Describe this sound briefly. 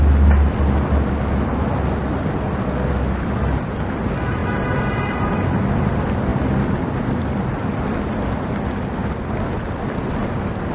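Steady rush of a plaza fountain streaming into its pool, mixed with city traffic noise.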